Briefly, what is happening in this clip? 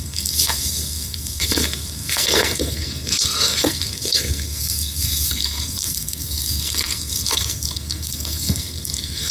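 Water dripping and splashing in irregular short bursts as small fish are picked by hand from a wet bamboo-framed fishing net and dropped into a pot of water, with a few sharp clicks in between.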